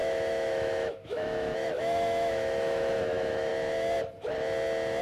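Steam whistle on a grand-scale live steam locomotive blowing a chord of several notes at once in long blasts. It breaks off briefly about a second in and again about four seconds in.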